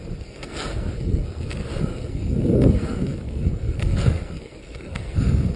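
Skate skis swishing and pushing over packed snow, with a run of short sharp clicks from the ski poles planting roughly every half second to second.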